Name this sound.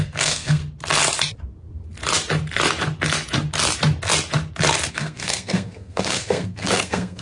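slime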